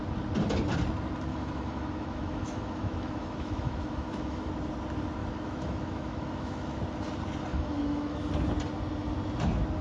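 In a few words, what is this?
garbage truck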